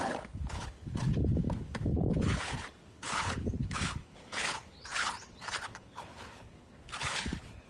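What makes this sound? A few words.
scraping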